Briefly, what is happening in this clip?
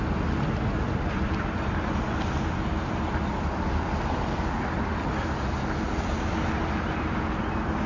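Pickup truck driving along a road: steady tyre, engine and wind noise.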